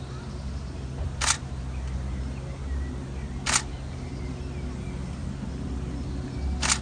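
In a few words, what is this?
camera shutter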